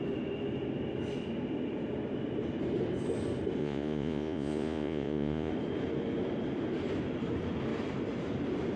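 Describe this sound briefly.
R143 subway car running through a tunnel, heard from inside the car: a steady, loud rumble.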